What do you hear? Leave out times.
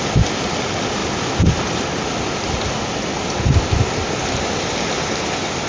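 Heavy downpour hissing steadily, driven by strong wind, with a few short low thumps of wind buffeting the microphone.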